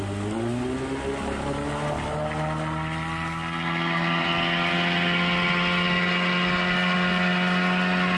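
Small boat's outboard motor running under way, speeding up about a second in and then holding a steady, higher pitch.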